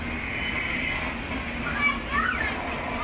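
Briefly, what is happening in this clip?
Children's high voices calling out and squealing a few times, over a steady, loud background rumble with a constant low hum.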